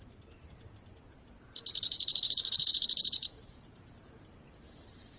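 A loud, high-pitched, fast-pulsed trill from a small calling animal starts about one and a half seconds in and lasts under two seconds. Faint, steady, high chirring of the same kind runs underneath.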